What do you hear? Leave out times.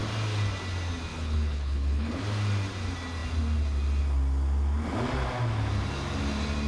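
Newly built forged Nissan SR20DET turbocharged four-cylinder engine running, its revs rising and falling several times.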